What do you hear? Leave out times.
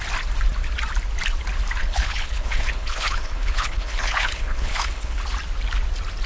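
Water trickling and bubbling, with many irregular small plops and drips over a steady low rumble.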